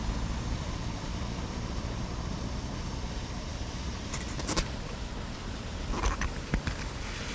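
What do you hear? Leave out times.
A car passing on the wet road.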